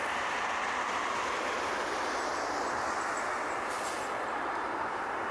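Boeing 757 freighter's Rolls-Royce RB211-535E4 jet engines running, a steady roar that neither rises nor falls.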